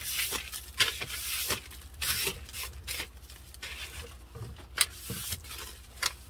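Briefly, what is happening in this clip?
Irregular rustling, rubbing and light taps as hands handle and clean up tumbler-crafting supplies.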